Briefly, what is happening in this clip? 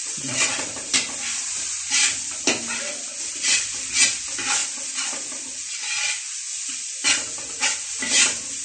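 A seafood mix sizzling as it is stir-fried in a large wok over a gas flame.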